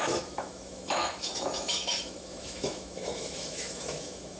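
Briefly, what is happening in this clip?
Metal bakeware clattering: round cake pans and a stainless steel mixing bowl knocking against each other and the counter as batter is portioned out.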